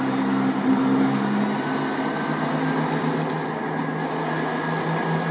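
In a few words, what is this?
diesel train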